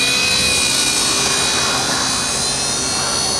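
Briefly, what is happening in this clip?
Wltoys V931 radio-controlled helicopter flying, its battery-powered motor and three-blade main rotor giving a high whine that rises and falls in pitch as it manoeuvres.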